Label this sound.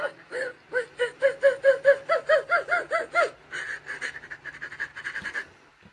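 laughter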